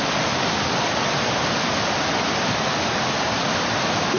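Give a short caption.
Shallow rocky river rushing through rapids over boulders: a steady, unbroken rushing hiss of white water.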